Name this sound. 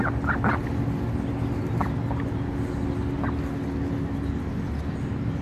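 duck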